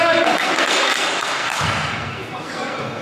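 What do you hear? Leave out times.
Live basketball game sound in a gym: sneakers squeal on the hardwood court in short high-pitched squeaks.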